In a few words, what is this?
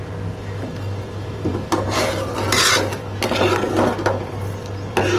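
spoon stirring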